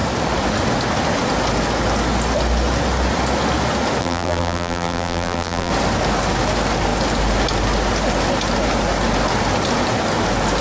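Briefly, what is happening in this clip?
Shallow stream trickling and babbling over gravel.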